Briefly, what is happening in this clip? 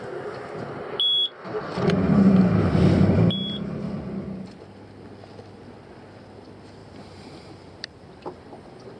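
Strong wind buffeting the microphone on a small fishing boat, with water lapping at the hull, in a steady rushing noise broken by several abrupt cuts.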